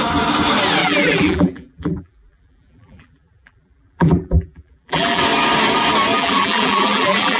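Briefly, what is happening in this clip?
Cordless power screwdriver driving a screw into a bed frame panel. The motor runs steadily.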